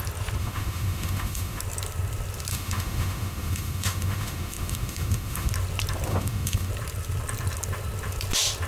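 Logs burning in a wood stove, crackling with scattered sharp pops over a low steady rumble; the loudest pop comes about three-quarters of the way through.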